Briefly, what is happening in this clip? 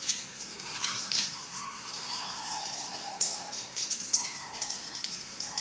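Steady rain falling on a wet tiled yard and roof, with many close individual drops tapping and dripping. Faint wavering pitched sounds, voice-like, can be heard underneath.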